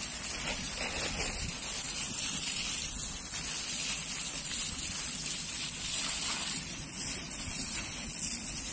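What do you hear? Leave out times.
A jet of water spraying onto a dense bed of mint plants, a steady rush and patter of water on leaves.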